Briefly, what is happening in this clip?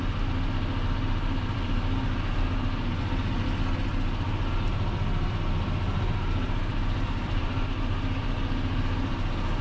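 John Deere 6530 tractor's six-cylinder diesel engine running steadily, heard from inside the cab.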